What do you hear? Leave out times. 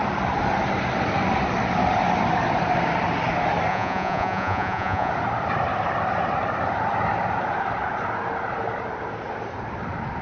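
Highway traffic passing close by.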